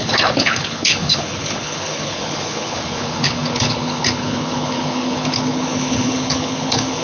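Scattered light clicks and taps of a laptop's plastic casing and hinge being handled during a hot-glue hinge repair, over a faint steady hiss. A low steady hum comes in about a third of the way in.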